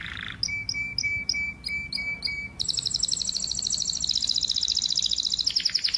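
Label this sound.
bird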